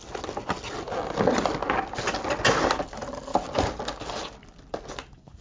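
Cardboard box and paper inserts being handled: irregular rustling and crinkling with small clicks as the box is opened and papers are pulled out. The rustling is busiest in the middle and dies down near the end.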